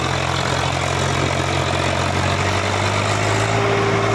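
Swaraj 744 tractor's three-cylinder diesel engine working hard as it pulls a fully loaded trolley up a slope, front wheels lifted off the ground. Its note drops a little about two and a half seconds in as the engine pulls down under the load.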